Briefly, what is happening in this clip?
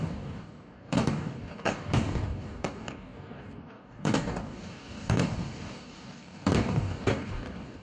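Aerial firework shells bursting in steady succession.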